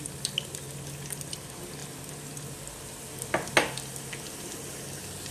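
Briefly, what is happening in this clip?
Gram-flour-battered spinach leaves deep-frying in hot oil.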